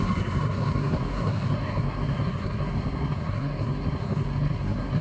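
1999 Yamaha YZF-R6's 600 cc inline-four idling steadily through an aftermarket stainless steel end can.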